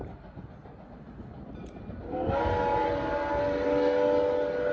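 Soo Line 1003 steam locomotive's chime whistle starting about two seconds in, sliding up slightly in pitch as it opens, then held as one long loud chord of several tones.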